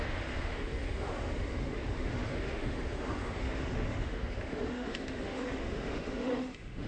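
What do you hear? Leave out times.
Wind buffeting the microphone over the rattle and rolling of mountain bike tyres on a fast descent down a dry dirt trail. The noise is steady.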